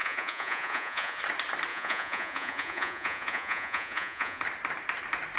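A small group of people applauding, with dense, steady hand clapping.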